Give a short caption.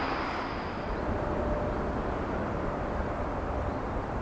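Jet airliner engine noise.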